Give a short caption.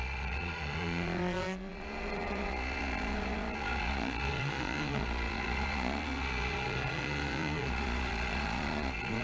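Suzuki V-Strom 650's V-twin engine running under way, its pitch rising and falling repeatedly with the revs as the bike accelerates and changes speed, over a steady low rumble.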